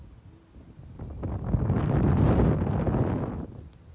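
Wind buffeting the microphone as the ride swings the camera through the air: a low rumble that swells from about a second in and dies away near the end.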